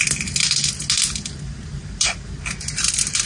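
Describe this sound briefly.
Clear glue slime with foam beads being handled and stretched by hand: a run of small sticky clicks, crackles and pops.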